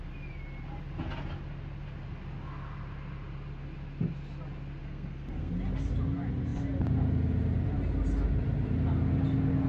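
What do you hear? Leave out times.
Dennis E40D double-decker bus heard from the upper deck, its engine and drivetrain running while under way. Its whine glides up and down in pitch as the bus changes speed.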